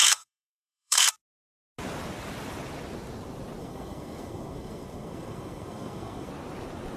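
Two short, sharp clicks about a second apart, then ocean surf: a steady rush of breaking waves from about two seconds in, cut off by a sudden loud splash at the very end.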